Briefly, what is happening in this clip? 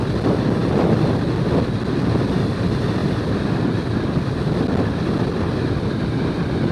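Steady road noise from a car driving along a highway.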